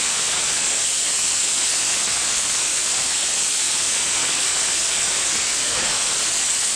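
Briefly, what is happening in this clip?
Steady, loud rushing hiss of wind over a camera mounted under an aircraft's wing in flight.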